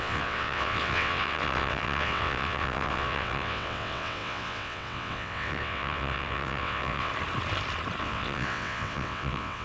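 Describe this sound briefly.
Wind buffeting the microphone and tyre noise on asphalt from a moving vehicle.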